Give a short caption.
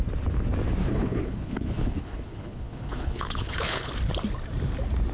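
Wind buffeting the camera microphone over a creek.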